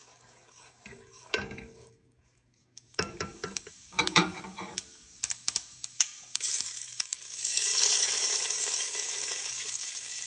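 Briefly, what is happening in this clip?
A spatula clicks and scrapes against a metal pot of cooked spinach dal.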